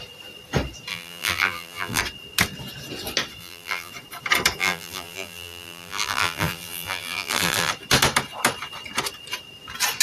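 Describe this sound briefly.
Irregular small metallic clicks and taps of a screwdriver and screws working on a car stereo's metal chassis as it is taken apart, some bunched in quick runs. A faint steady high whine runs underneath.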